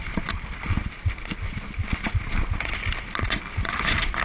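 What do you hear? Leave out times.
Gary Fisher HiFi Pro Carbon full-suspension mountain bike rolling fast down rough, wet dirt singletrack: steady tyre and trail noise with repeated rattles and knocks as the bike hits bumps and roots.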